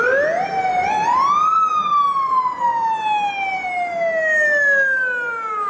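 Ambulance siren sounding one long wail: the pitch rises quickly over about two seconds, then falls slowly for about four seconds and cuts off suddenly near the end.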